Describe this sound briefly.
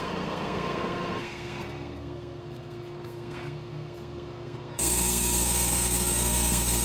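Steady running of work-site engines and machinery, changing abruptly several times.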